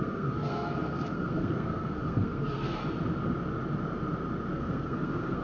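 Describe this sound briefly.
Car wash machinery running with a steady low drone and a constant whine, heard from inside a car, with three short hisses of spray or air.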